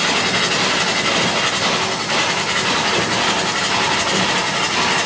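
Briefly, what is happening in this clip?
Steam locomotive 7470 giving off a steady hiss of steam, with a few soft, irregular knocks.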